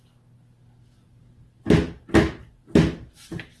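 Three sharp thumps about half a second apart, then a lighter knock, from a clear acrylic stamp block being tapped down onto an ink pad on the table.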